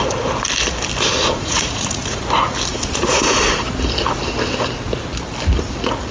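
Crunchy bites and chewing of a deep-fried shrimp egg roll: a run of short, crisp crunches, with a louder crunch about three seconds in.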